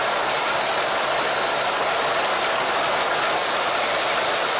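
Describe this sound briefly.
Tractor engine running with its ridging implement at work, heard close up at the implement's granule hopper: a loud, steady mechanical noise with no breaks.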